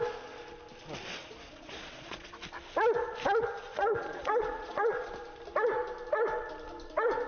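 Squirrel dog barking treed, a hunting hound's tree bark: one bark at the start, then after a pause a steady run of sharp barks about two a second.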